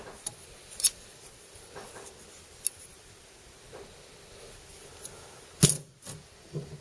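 Old rusty steel scissors being handled, opened and closed: a few scattered sharp metal clicks, the loudest near the end, followed by a short cluster of lighter clicks.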